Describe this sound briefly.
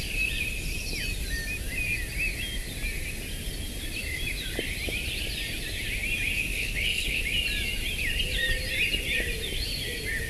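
Many small forest birds singing at once, with overlapping chirps and trills, over a steady low rumble of background noise.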